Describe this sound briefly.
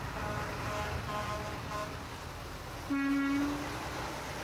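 Convoy trucks passing with a steady engine rumble. A horn gives about four short, higher-pitched toots.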